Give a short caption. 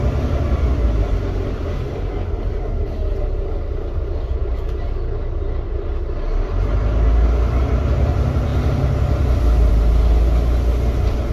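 Volvo B9TL Wright Gemini double-decker bus under way, heard from the upper deck: a steady low rumble of the diesel engine and running gear.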